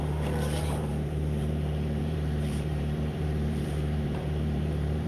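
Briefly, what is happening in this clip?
Drain jetter's engine-driven high-pressure pump running steadily: a constant drone with an evenly pulsing undertone, and a few brief clicks along the way.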